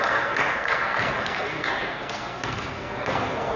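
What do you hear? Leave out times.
Basketball bouncing on a hardwood gym floor amid players' and spectators' voices.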